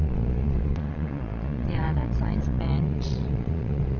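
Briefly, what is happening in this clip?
A car driving slowly, heard from inside the cabin: a low rumble of engine and tyres.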